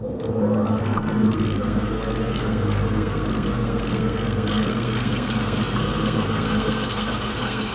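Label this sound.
bandsaw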